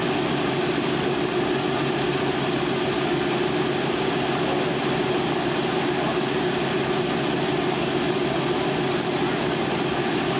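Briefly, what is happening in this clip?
Boeing B-17's Wright R-1820 Cyclone nine-cylinder radial engines running steadily with propellers turning while the bomber stands on the ramp.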